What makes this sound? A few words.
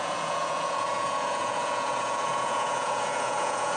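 model locomotive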